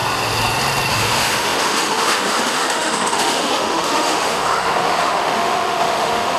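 Road traffic noise: a steady rush of passing vehicles with a low engine hum, dropping away at the very end.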